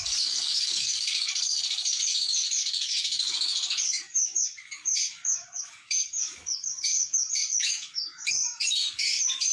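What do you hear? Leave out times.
Lovebirds chattering in a steady stream of rapid, high-pitched chirps.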